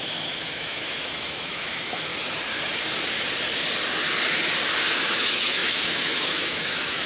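Steam hissing from the open cylinder drain cocks of Victorian Railways J class steam locomotive J549, which clears condensed water from the cylinders as it gets ready to move off. The hiss is steady with no exhaust beats, growing louder to a peak about halfway through and easing slightly toward the end.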